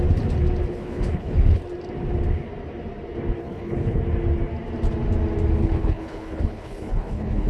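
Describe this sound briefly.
Road noise inside a vehicle travelling at speed on an expressway.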